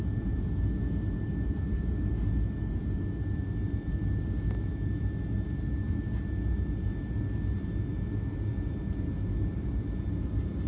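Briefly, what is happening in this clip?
Boeing 737-800's CFM56-7B turbofan engines spooling up to takeoff thrust, heard from inside the cabin by the wing.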